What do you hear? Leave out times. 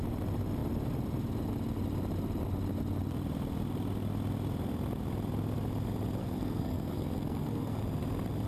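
Yamaha XV1600 Wild Star V-twin cruiser running steadily at road speed, its engine note under a heavy rush of wind on the microphone.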